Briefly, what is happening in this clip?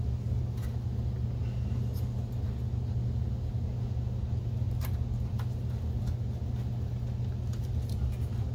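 Steady low hum of room background noise, with scattered light clicks and taps from a hand screwdriver turning screws into the projector's chassis.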